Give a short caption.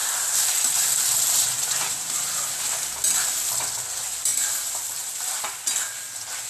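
Curry gravy sizzling and bubbling steadily in a metal kadai as kofta balls are added.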